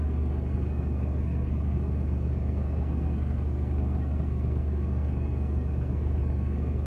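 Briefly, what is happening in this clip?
Car engine idling steadily while the car stands still, a low, even hum heard from inside the cabin.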